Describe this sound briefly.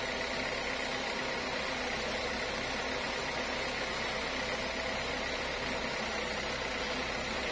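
Large sawmill band saw running steadily, with a steady high tone over the machine noise.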